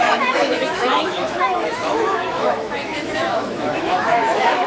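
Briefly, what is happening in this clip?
Indistinct chatter: several voices talking over one another in a large hall.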